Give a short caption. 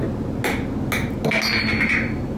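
A few short, sharp clicks and mouth noises as a plastic bottle of cranberry juice is handled and drunk from.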